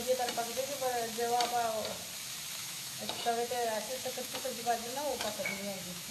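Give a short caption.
Chopped onion, capsicum and tomato sizzling on a hot tawa while a metal spoon stirs them, with scattered clicks and scrapes of the spoon against the pan. A wavering pitched sound comes and goes several times over it.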